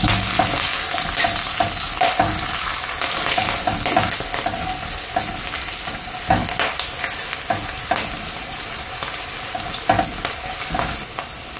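Garlic, ginger and green chilli strips sizzling in hot oil in a non-stick wok as they are added and sautéed, with scattered sharp pops and taps. The sizzle grows gradually quieter toward the end.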